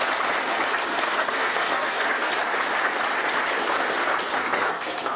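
Audience applauding: a sustained round of clapping that dies away near the end.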